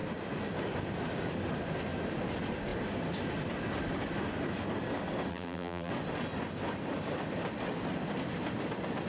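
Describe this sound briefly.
Freight cars of a passing CN freight train (centerbeam flatcars, tank cars and boxcars) rolling by: a loud, steady rumble of steel wheels on rail with rapid clicks running through it.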